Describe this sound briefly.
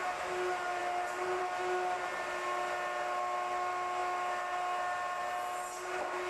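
Electric plunge router running at full speed with a steady high whine as it cuts a recess into a wooden door for a door lock.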